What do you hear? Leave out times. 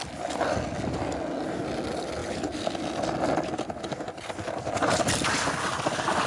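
Skateboard wheels rolling over paved ground.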